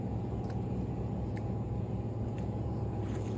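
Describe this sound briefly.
A steady, unchanging engine hum with a strong low drone, with a few faint splashes or clicks on top.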